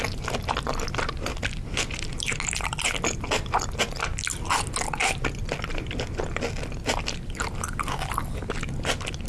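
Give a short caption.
Close-miked chewing of soy-sauce-marinated raw salmon sashimi.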